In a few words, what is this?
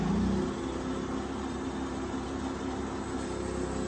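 sawmill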